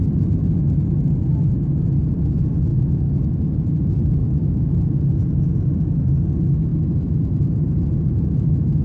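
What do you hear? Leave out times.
Cabin noise of a Boeing 737-900ER at takeoff power, heard from inside over the wing.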